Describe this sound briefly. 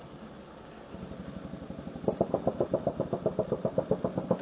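AH-1Z Viper attack helicopter in flight.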